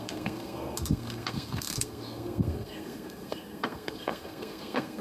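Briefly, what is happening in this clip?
Hands fitting a round trim cap onto a leather-covered seat armrest: a scattered series of small clicks and taps.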